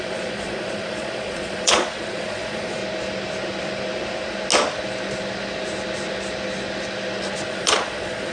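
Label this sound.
crayons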